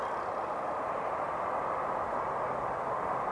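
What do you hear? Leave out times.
Airbus A318's twin turbofan engines at takeoff thrust, heard from behind the aircraft as it rolls down the runway: a steady, even rushing jet noise.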